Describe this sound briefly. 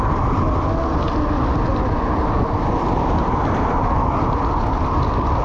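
Steady wind rush buffeting an action camera's microphone while riding a bicycle, a dense low rumble with no breaks.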